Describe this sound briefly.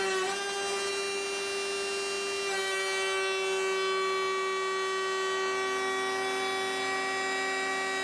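High-speed router motor of a CNC stair router whining steadily as its bit cuts a notched profile into a wooden stringer.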